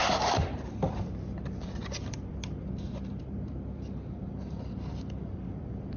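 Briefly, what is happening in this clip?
A die-cast toy car's cardboard box with a plastic window being opened by hand: card flaps and tray scraping, rubbing and snapping in an irregular run of scrapes and sharp clicks.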